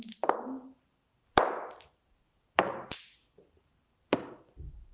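Small stones of the toptash game clacking and knocking as they are tossed, caught and scooped off a rug: four sharp clicks about a second apart, with a duller thump near the end.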